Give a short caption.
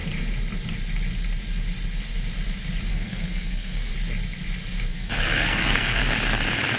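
Light single-engine propeller plane running at full power for takeoff from snow, with wind rushing over the wing-mounted camera.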